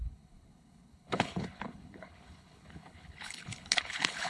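Water splashing and slapping with knocks around a bass boat as an angler fights a hooked fish. It comes in irregular bursts, starting about one and a half seconds in and strongest near the end.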